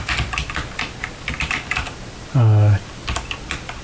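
Typing on a computer keyboard: a quick run of keystrokes, a short break just past the middle, then a few more keys near the end.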